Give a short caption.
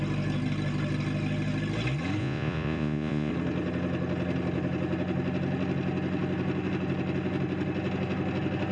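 Boat's inboard engine on a MerCruiser Bravo sterndrive, run on the trailer with a hose supplying cooling water, on a test run after a new water pump impeller and gimbal bell housing.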